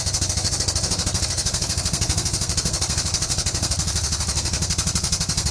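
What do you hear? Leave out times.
Pneumatic air chisel hammering in one long continuous run with a rapid, even rattle and hiss of exhaust air.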